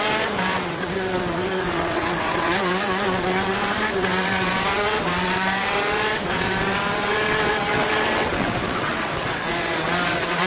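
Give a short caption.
TM K8 125cc two-stroke KZ shifter kart engine heard onboard at racing speed, its pitch climbing and dropping over and over as the kart accelerates and slows through the corners.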